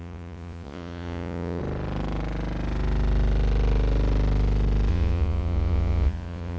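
Steady low hum with a stack of evenly spaced overtones, typical of the noise on a silent film's soundtrack. It jumps louder about half a second in and drops back abruptly about six seconds in, in step with the shot changes.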